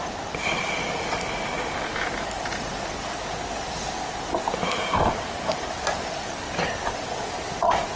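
A plastic hard-drive caddy being slid out of a Dell OptiPlex 780's metal drive bay: faint scraping, then a few small clicks and knocks in the second half, and a sharper click at the very end.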